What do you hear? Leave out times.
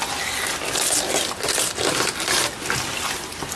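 Knife cutting through a pike's flesh while it is being filleted boneless: faint, irregular short cutting and handling sounds, with a few small clicks.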